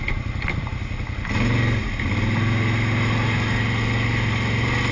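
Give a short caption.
Can-Am Renegade 800 ATV's V-twin engine pulling up a rough, overgrown trail.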